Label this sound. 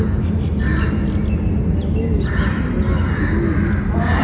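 crow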